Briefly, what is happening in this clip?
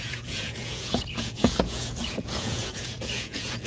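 Stiff hand scrub brush scrubbing a wet, rusty steel chainsaw bar in white vinegar, a steady back-and-forth scrubbing with occasional light knocks. The rust, softened by an overnight vinegar soak, is coming off under the bristles.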